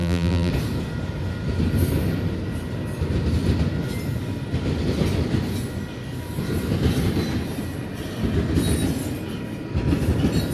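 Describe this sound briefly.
Double-stack intermodal well cars of a freight train rolling past close by.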